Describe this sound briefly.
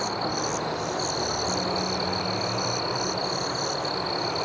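Night-time chorus of frogs and insects.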